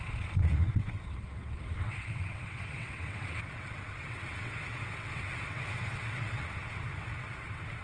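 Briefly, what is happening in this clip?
Airflow buffeting the microphone of a paraglider pilot's harness- or helmet-mounted camera in flight: a steady low rumble of wind noise.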